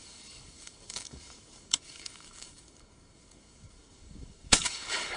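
A shotgun shot about four and a half seconds in, a single loud report that trails off over about a second. A shorter, sharper crack comes a couple of seconds before it.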